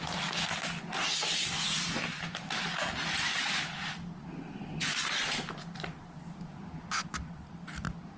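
Hardcover picture book being opened and its pages turned by hand: paper and glossy dust jacket rustling and swishing, with a louder page-turn swish about five and a half seconds in, then a few light taps and clicks as the book is settled flat.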